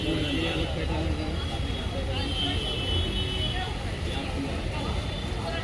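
Indistinct voices and chatter in a busy clothes shop over a steady low rumble.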